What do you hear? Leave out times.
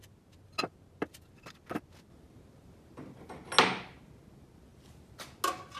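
Scattered clicks, clinks and short rattles of metal parts and hand tools being picked up, set down and fitted on a wooden workbench during assembly of a benchtop belt and disc sander.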